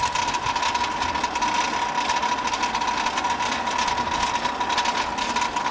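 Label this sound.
machine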